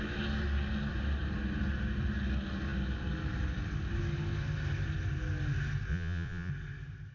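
A race car engine running loud at high, fairly steady speed, cutting off abruptly near the end.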